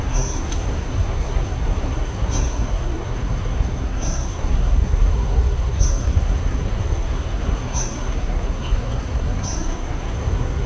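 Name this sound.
animal call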